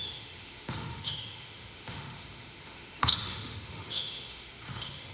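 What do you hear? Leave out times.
Basketballs bouncing on a hardwood gym floor in an irregular run of thuds, with short high sneaker squeaks between them; the hall echoes each bounce.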